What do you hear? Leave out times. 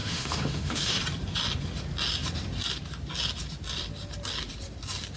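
White cardstock being torn by hand in a slow, controlled tear along its edge.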